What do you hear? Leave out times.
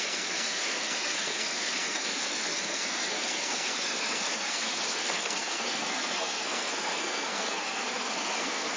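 Water pouring over rocks in small cascades and rushing along a shallow stream: a steady, unbroken splashing rush.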